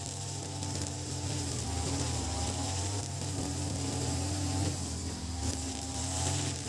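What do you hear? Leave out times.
Ogawa BG330 33cc two-stroke brush cutter running at high revs, its 2.4 mm square nylon line whipping through grass. The engine note holds steady, dipping and rising slightly as the line meets the grass.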